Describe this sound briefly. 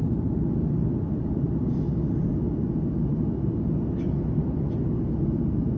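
Steady cabin roar of a Boeing 737-800 in flight, the engine and airflow noise heard from a window seat, with a few faint ticks on top.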